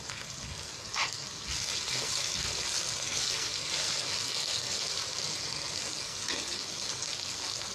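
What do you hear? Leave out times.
Onion and tomato masala frying in oil in a nonstick wok.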